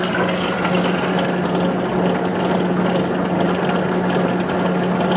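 Large Gorton vertical manual mill running, its spindle turning an edge finder: a steady machine hum under an even, rushing noise.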